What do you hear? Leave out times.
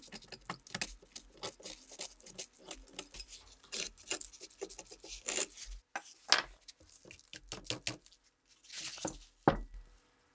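Metal hand tools scraping and picking at rust and caked grime on an old rifle: a flat tool grinding in a rusted screw head, and a pointed pick scraping dirt from the wooden stock and metal parts. Many short scrapes and clicks in separate bursts.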